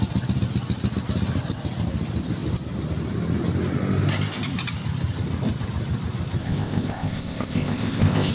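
The motorcycle engine of a tricycle (motorcycle with sidecar) running close by, with a fast, even pulse of firing.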